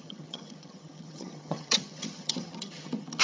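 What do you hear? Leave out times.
Irregular metallic clicks and light rattles of a wrench and door hardware being worked by gloved hands on a tractor cab door's hinge and latch, as the door is adjusted.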